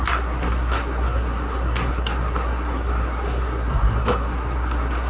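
A deck of tarot cards shuffled between the hands: a few faint, sharp card clicks spaced a second or so apart, over a steady low hum.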